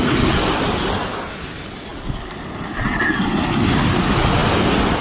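Mediterranean Sea waves breaking on a sandy beach, surf surging in twice and washing back, with some wind on the microphone.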